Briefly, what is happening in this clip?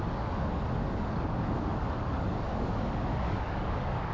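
A car driving at highway speed: steady tyre and wind noise with no change throughout.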